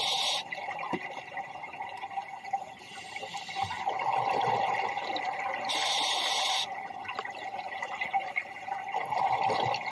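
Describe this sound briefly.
Scuba diver breathing through a regulator underwater.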